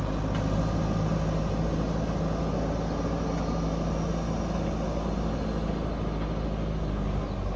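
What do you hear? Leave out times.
A large diesel engine runs steadily under load, its pitch rising and falling a little.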